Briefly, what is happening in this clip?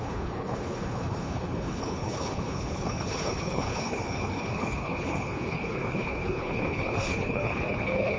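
E235-series electric train heard from inside a motor car, with steady running rumble.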